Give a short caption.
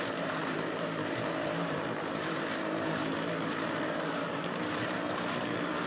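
Motorcycle engine running loudly and steadily as the bike circles the vertical wooden wall of a well-of-death drum, held at constant revs with no let-up.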